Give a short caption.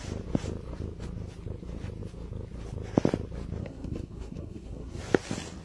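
A domestic cat purring steadily, close up, with a few sharp clicks.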